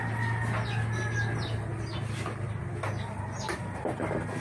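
A few light knocks and taps, about three to four and a half seconds in, as hands work a green plastic mold loose from a cement flower pot. Under them is a low steady hum, with faint bird chirps.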